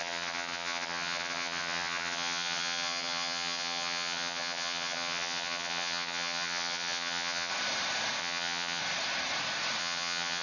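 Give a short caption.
Eurocopter EC135 helicopter running on the ground with its rotors turning: a steady rush of rotor and turbine noise with a thin, high turbine whine held throughout.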